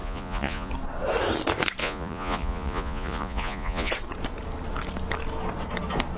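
Close-miked eating of fresh strawberries: wet biting and chewing with many small clicks and crackles, the loudest burst about a second in.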